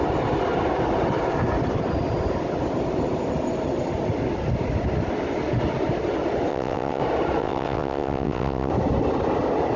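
Freight train of tank wagons rolling past: a steady rumble of steel wheels on the rails, with occasional louder knocks.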